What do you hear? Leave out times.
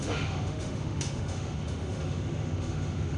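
A vehicle running steadily: a continuous low hum with a few faint clicks over it.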